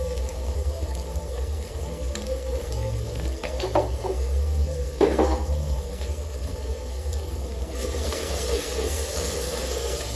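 Food sizzling in a frying pan on the stove, with a couple of short clatters of stirring about three and a half and five seconds in. The sizzle grows louder and brighter about seven and a half seconds in.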